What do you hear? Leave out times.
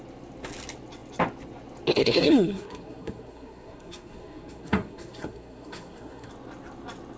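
Tarot cards being handled and set down on a table, with a few sharp taps.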